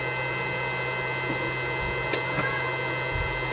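Steady electrical hum with several faint high-pitched whines, and a single sharp click a little over two seconds in.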